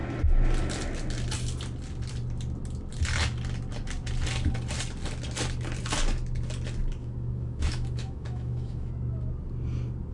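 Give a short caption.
Foil trading-card packs being torn open and crinkled by hand, with scattered sharp rustles and clicks of cardboard and cards being handled.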